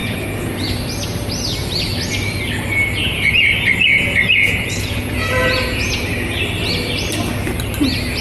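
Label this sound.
bird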